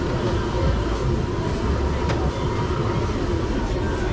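Busy street-food night-market ambience: a steady low rumble of stalls and passing crowd, with a faint steady hum above it and indistinct chatter.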